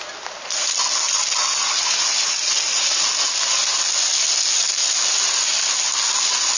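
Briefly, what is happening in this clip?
Garden hose spray nozzle jetting water onto a truck tire and wheel.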